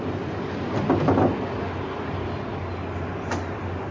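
Branches of a fallen tree rustling and knocking as paddlers in a canoe pull at them to clear the way, over a steady low hum. A cluster of knocks about a second in and a single sharp click near the end.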